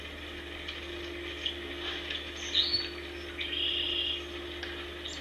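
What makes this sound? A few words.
handling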